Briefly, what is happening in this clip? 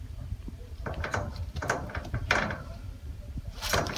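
Shiba Inu puppy pawing and scratching at the wire bars of its crate: scattered rattles and scrapes, a puppy eager to get out.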